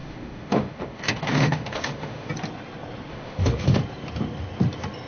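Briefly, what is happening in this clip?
Metal clicks and clunks as a gas pump nozzle is handled and set into a car's fuel filler.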